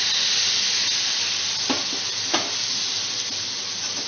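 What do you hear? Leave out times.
Hot ghee and roasted rajgira (amaranth) flour sizzling and bubbling as milk is poured in, the hiss slowly dying down. A spatula stirs and scrapes across the nonstick pan, with a few sharper scrapes.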